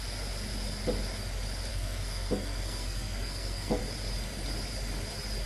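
Slow footsteps, three soft steps about a second and a half apart, over a steady low hum and a thin, steady high whine.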